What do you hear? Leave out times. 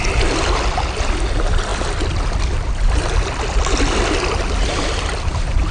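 Wind buffeting the microphone over small waves lapping against a rocky lakeshore, a steady rushing with an uneven low rumble.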